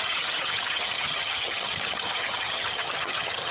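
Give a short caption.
Pieces of fish shallow-frying in hot oil in a kadhai.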